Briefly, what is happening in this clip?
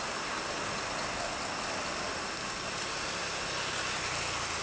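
Steady background noise of road traffic.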